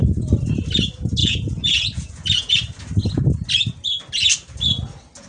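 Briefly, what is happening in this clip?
A flock of budgerigars chirping and calling in short, repeated high notes.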